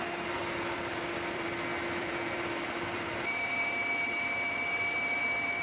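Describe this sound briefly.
Steady aircraft engine noise: a constant rushing drone with high whining tones held throughout.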